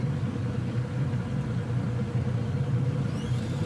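Boat's outboard motor running steadily with a low drone and a faint steady tone, over an even hiss. A faint rising whine comes near the end.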